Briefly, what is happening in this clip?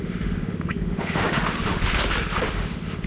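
Small boat engine running steadily, with water splashing and gurgling in several bursts.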